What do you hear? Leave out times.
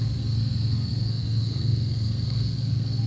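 Crickets trilling steadily in one continuous high-pitched chorus over a steady low hum.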